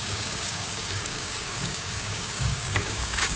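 Sliced onions and tomato masala sizzling in hot oil in a non-stick karahi, a steady hiss, while a spatula stirs them. There are a few light knocks and a scrape about two and a half seconds in.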